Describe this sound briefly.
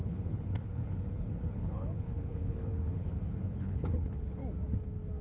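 Cabin noise in an Airbus A319 rolling out on the runway after landing: a steady, loud rumble of engines and wheels on the runway, with a faint steady tone above it.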